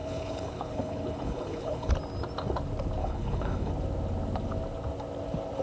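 Steady hum of a bass boat's electric trolling motor, with scattered light clicks and one sharp knock about two seconds in.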